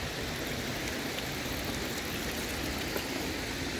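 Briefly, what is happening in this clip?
Steady rushing of water.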